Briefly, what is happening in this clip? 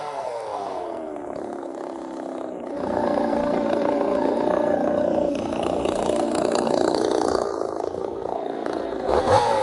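Ported, big-bore Holtzfforma 372 two-stroke chainsaw at full throttle.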